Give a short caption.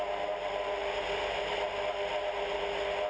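Sonex light aircraft's Volkswagen-based engine and propeller droning steadily in cruise flight, with air rushing over the outside-mounted camera's microphone.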